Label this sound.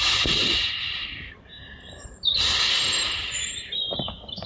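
breath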